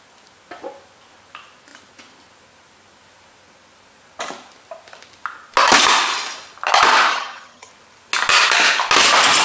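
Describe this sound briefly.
Rubber boots stomping on small model train houses, crushing them.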